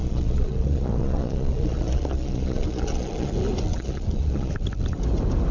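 Wind buffeting the microphone of a camera riding along on a moving mountain bike, with scattered clicks and rattles from the bike over the trail.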